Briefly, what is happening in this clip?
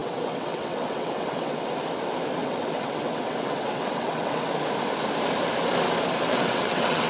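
Jeep Wrangler YJ running in low gear through deep mud ruts and puddles, its tyres churning and splashing through muddy water.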